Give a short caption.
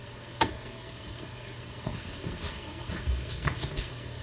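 A few sharp, isolated clicks.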